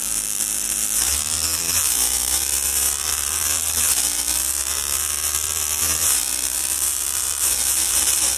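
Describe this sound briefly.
Electric toothbrush pressed against the throat buzzing while he hums through it, imitating a motorbike engine.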